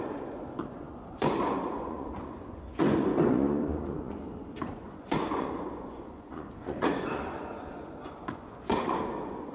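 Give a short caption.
Tennis rally.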